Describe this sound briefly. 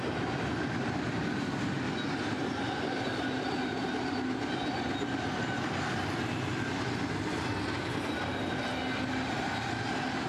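BNSF GE ES44DC diesel locomotive sounding its air horn in long blasts with short breaks.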